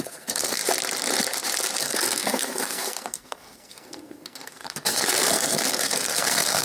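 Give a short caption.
Red gift wrapping crinkling as hands untie it and pull it open.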